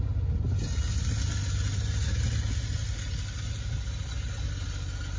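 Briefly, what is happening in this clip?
Can-Am Commander side-by-side's V-twin engine running as the machine pulls away, growing gradually fainter.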